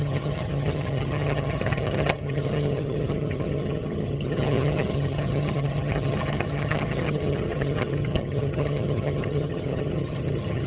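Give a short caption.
Engine of a small off-road vehicle running as it drives over rough grass, its pitch holding steady for stretches and sliding up and down with the throttle, over a steady rattle of the ride.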